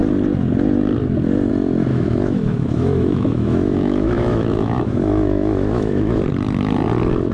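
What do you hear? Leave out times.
MRF pitbike engine heard from the handlebars while being ridden hard on a dirt track, the revs rising and falling continuously through the gears.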